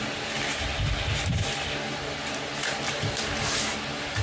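A sheet of paper being folded, creased and opened out on a wooden tabletop: faint rustling and soft knocks of hands on the table, with two short sharp paper swishes in the second half.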